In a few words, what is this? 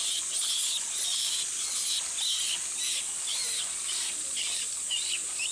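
monkey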